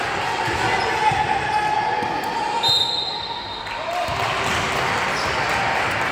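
Youth basketball game in a gym: basketballs bouncing amid a steady murmur of players' and spectators' voices, with a brief high tone about two and a half seconds in.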